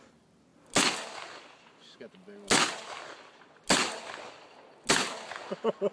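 .357 handgun fired four times, about a second and a half apart, each sharp report followed by a short decaying echo.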